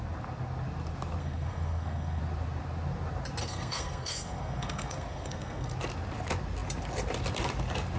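A metal spoon clinking against a ceramic bowl and a plastic bag of oat flour rustling as flour is spooned into the bowl and mixed, with a short, sharp crinkle about halfway through that is the loudest sound. A steady low hum lies underneath.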